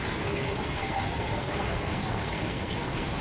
Sound effects > Natural elements and explosions
250629 Albi Rue Rinaldi pontvieux - underground water - Mke600
Subject : Recording a closed Culvert Date YMD : 2025 June 29 Sunday Morning (07h30-08h30) Location : Albi 81000 Tarn Occitanie France. Sennheiser MKE600 with stock windcover P48, no filter. Weather : Sunny no wind/cloud. Processing : Trimmed in Audacity. Notes : There’s “Pause Guitare” being installed. So you may hear construction work in the background. Tips : With the handheld nature of it all. You may want to add a HPF even if only 30-40hz.
2025, closed, 81000, Sunday, Shotgun-mic, MKE600, Early-morning, June, underground, Albi, Occitanie, France, Outdoor, Hypercardioid, Morning, water, stream, Culvert, City, Tarn